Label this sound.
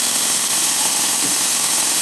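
mallet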